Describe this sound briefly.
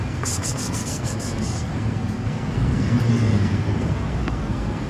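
Kittens eating wet food from a plastic tub.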